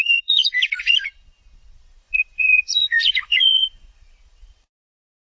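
Songbird singing: two short phrases of quick, jumping whistled chirps, cut off suddenly about four and a half seconds in.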